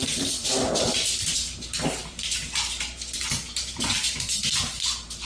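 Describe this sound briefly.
Two Maltese dogs play-fighting, with small clicks and scuffling from their claws and paws on a hard floor.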